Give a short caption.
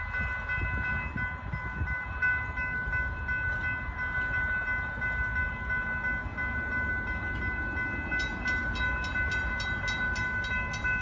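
The last cars of a Florida East Coast freight train roll past.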